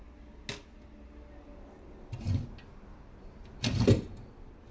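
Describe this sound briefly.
Household handling sounds: scattered clicks and knocks of things being moved.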